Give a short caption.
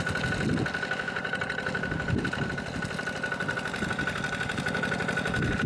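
Single-cylinder diesel engine of a two-wheel walking tractor running steadily under load as it ploughs a flooded rice paddy on steel cage wheels.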